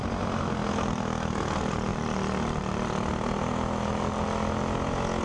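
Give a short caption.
Racing kart engine heard onboard at full race pace, its pitch falling as the driver lifts for corners and climbing again down the straights, several times over.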